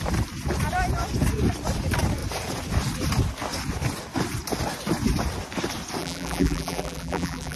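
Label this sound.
footsteps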